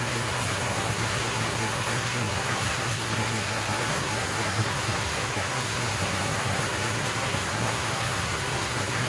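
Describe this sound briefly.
Rushing water pouring over the steps of a concrete river weir, a steady loud roar of white water.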